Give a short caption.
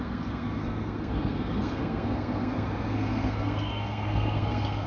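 Distant jet engines of a Boeing 777 freighter, its GE90 turbofans running at low thrust as it taxis onto the runway: a steady, even rumble, with a few faint clicks.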